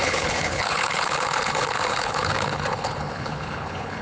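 Skateboard wheels rolling over rough asphalt: a grainy rolling noise that starts suddenly about a second in and slowly fades.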